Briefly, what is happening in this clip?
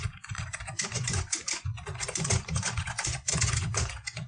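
Typing on a computer keyboard, dense runs of keystrokes broken by a few brief pauses.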